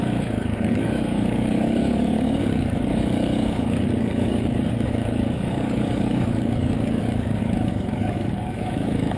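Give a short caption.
Dirt bike engine ridden hard over rough ground, revving up and falling back again and again as the rider works the throttle.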